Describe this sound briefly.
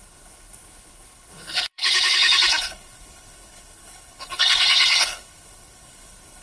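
Goats bleating.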